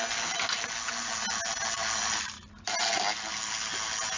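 Cordless electric ratchet running as it spins off a bolt in a car's engine bay, in two runs of a couple of seconds each with a short pause between.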